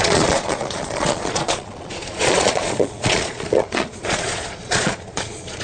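Black plastic bag crinkling and rustling in irregular bursts as it is handled and laid down.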